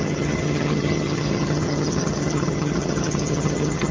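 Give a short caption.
Yamaha RMAX unmanned helicopter's two-stroke engine and rotors running steadily on the ground.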